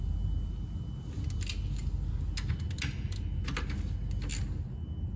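Several sharp, irregularly spaced metal clicks as hand tools are handled at a car's front brake caliper after the slider bolts are nipped up, over a steady low hum.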